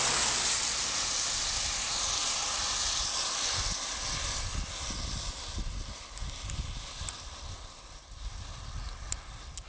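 Wind buffeting the microphone of a bicycle climbing in falling hail, with a hiss that is strongest at the start and fades. In the second half there are a few sharp ticks of hailstones striking the camera.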